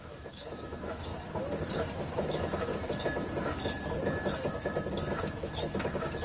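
The twin-cylinder, single-expansion steam engine of a 1912 Waterous 12-ton road roller running, a fast rhythmic beat and clatter of its motion work. It grows louder about one and a half seconds in.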